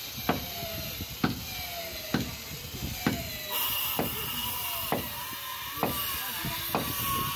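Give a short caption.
Repeated hammer and mallet blows on wood, knocking wooden wedges into a timber plank, over a hand-held electric circular saw that runs through most of it, its pitch wavering as it cuts.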